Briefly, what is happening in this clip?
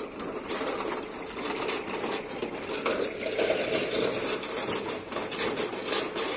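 Metal hand cart loaded with a washing machine rolling over a gravel lane: a continuous rattle of the cart body with the crunch of its wheels.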